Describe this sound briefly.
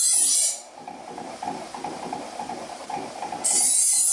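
Porter-Cable bench grinder running with a steady hum while a steel knife blade is drawn across its spinning rouge-dressed pressed-paper wheel, stropping off the burr.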